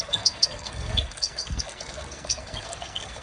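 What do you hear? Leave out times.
Small garden water fountain trickling steadily into its basin, with many short, high chirps of small birds scattered over it.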